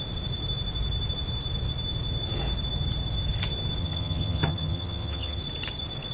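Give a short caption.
Night insect chorus: a steady, high-pitched shrilling on two constant pitches that never lets up. A few sharp clicks and knocks cut through it.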